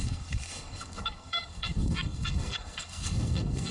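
Nokta Anfibio metal detector sounding a rapid run of short, high-pitched beeps, about four a second, as its coil is swept over a dug hole. The signal turns out to come from a nail in the hole.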